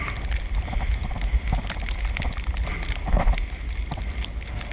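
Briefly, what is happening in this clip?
Ride noise from a recumbent trike rolling over snow and slush: a steady hiss and low rumble of tyres and motion.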